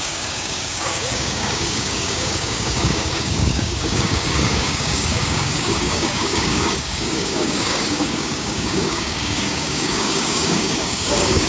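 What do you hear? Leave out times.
High-pressure car wash sprayer running: a steady hissing jet with a low rumble underneath and a few brief louder spurts.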